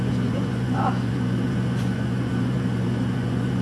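A steady low mechanical hum, with a short groan about a second in and a faint click about two seconds in.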